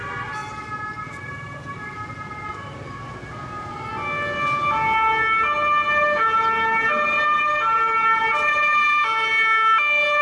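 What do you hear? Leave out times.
Swiss police two-tone siren alternating evenly between two pitches.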